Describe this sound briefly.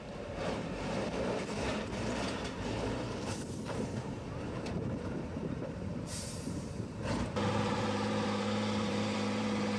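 Tatra 813 8x8 truck's diesel engine labouring hard under load as it crawls up a steep slope.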